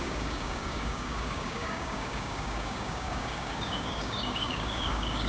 Dobšinského, Bratislava, Slovensko - Spring ambiance near the train station